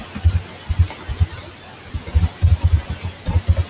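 Typing on a computer keyboard: a run of irregular key taps, heard mostly as soft dull thuds.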